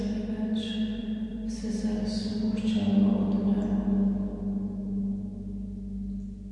chamber cistern, wine cellar, Maribor - echo, silence, words
wine cistern from 1888, chamber size, vaulted, all covered with glass tiles